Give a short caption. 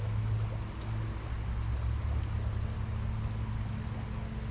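Low steady engine hum, its pitch shifting slightly, over the even hiss of running river water.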